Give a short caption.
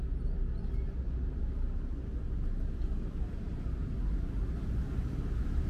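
Road traffic on wet pavement: a steady rumble of passing vehicles with tyre hiss.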